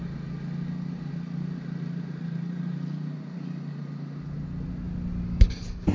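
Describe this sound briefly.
The small Honda engine on a Ryan Lawnaire core aerator runs steadily, growing fainter as the machine moves away across the lawn.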